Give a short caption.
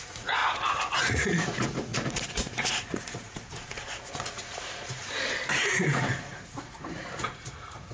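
Ferrets dooking, the soft clucking chuckle of excited play, in several bursts, mixed with the scrape and knocks of a broom head pushed over carpet.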